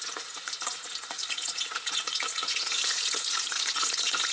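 Skinned frogs frying in hot oil in a steel wok, sizzling and crackling, and getting louder as more pieces go into the oil.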